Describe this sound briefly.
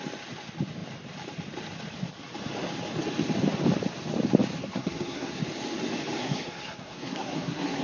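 Wind buffeting the microphone while moving fast downhill on a ski run, mixed with edges scraping over packed snow.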